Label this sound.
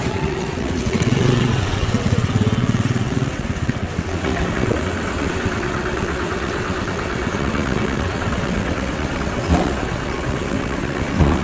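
street traffic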